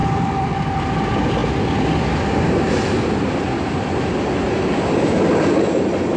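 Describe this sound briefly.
Mixed freight train's cars rolling past close below: a loud, steady rumble and clatter of steel wheels on rail.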